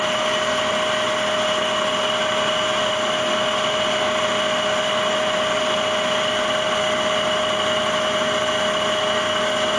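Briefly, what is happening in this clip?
Traub TNS-26-DGY CNC turning center running steadily: an even whine with a fainter, higher tone above it, over a hiss of machine noise.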